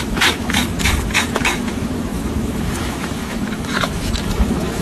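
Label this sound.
knife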